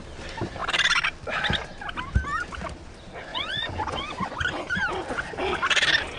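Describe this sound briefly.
Baby raccoon kits crying.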